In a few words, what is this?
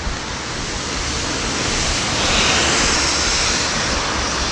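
traffic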